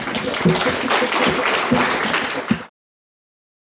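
Conference audience applauding at the end of a talk, a dense patter of many hands clapping that cuts off abruptly a little under three seconds in.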